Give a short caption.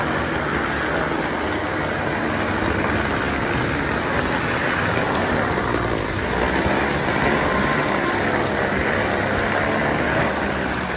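Continuous rattling rumble of a long roller slide's narrow rollers spinning under riders sliding down it.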